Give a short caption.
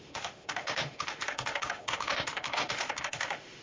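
Typing on a computer keyboard.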